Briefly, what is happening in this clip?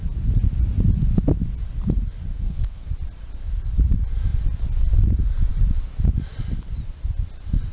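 Wind buffeting a camera microphone: a loud, low, gusty rumble that rises and falls unevenly.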